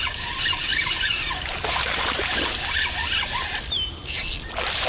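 Topwater mouse lure sputtering and gurgling across the pond surface as it is reeled in: a run of small, irregular splashes.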